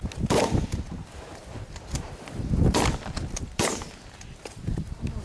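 Three shotgun shots at passing ducks: one about half a second in, then two about a second apart around two and a half and three and a half seconds in. A brief wavering call sounds just before the first shot.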